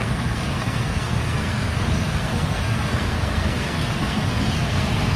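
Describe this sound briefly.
1965 MLW RSD-34 2000 hp diesel locomotive engine running with a steady low rumble as it hauls a freight train toward the listener, growing slightly louder.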